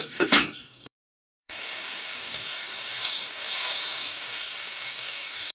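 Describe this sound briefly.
A wok of potatoes, tomatoes and spice paste sizzling loudly as water goes into the hot pan.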